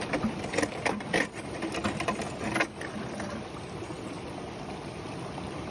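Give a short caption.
Steady rush of a river.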